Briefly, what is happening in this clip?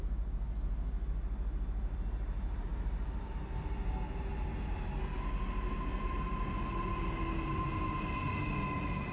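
Hitachi Rock double-deck electric train pulling into the platform.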